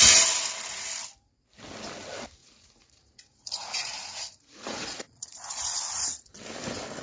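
Uncooked rice being poured into a steel bowl, with the woven plastic rice sack rustling, in about five short bursts of hissing, crinkling noise.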